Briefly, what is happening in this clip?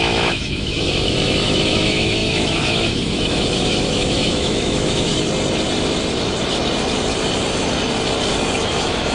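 Yamaha motorcycle engine running while being ridden.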